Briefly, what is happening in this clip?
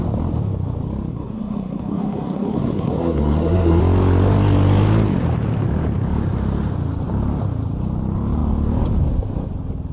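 Coolster Mini Jeep's 125cc engine revving up and down as it drives, swelling louder as it comes near and fading as it moves off, several times over.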